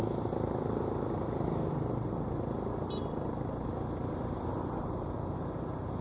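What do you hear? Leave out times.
Street traffic heard while moving along the road.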